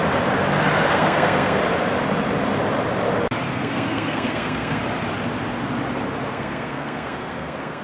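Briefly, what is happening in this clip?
Road traffic noise from cars driving past, a steady hum of engines and tyres.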